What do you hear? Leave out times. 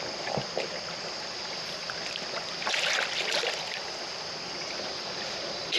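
Footsteps on the wet stones of a shallow creek bed.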